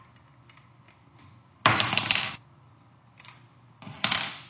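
Small metal parts clinking and rattling as an angled hand stop is fitted to a rifle's M-LOK handguard: two short bursts, about two seconds in and again near the end, each with a brief high metallic ring, between faint ticks of handling.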